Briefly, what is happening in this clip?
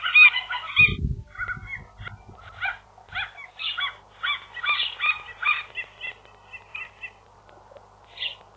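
Gulls calling.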